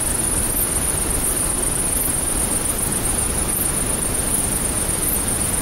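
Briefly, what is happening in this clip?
Insects, crickets by the sound, chirping.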